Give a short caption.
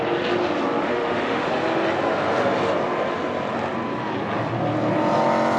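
Pack of Pro Trucks race trucks running at racing speed around a paved oval, engines at full throttle.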